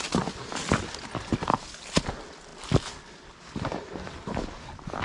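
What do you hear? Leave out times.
A hiker's footsteps on a frosty, rocky mountain trail strewn with dry leaves: irregular steps and scuffs on frozen ground.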